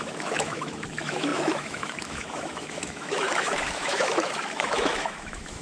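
A steady wash of moving water, a little louder for a couple of seconds from about three seconds in.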